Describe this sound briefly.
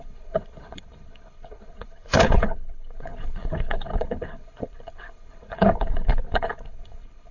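Underwater knocks and clicks, heard through the camera underwater.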